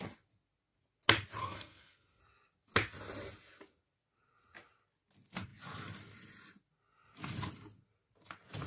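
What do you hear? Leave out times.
A knife slicing again and again through a thick slab of clear slime down to a wooden tabletop.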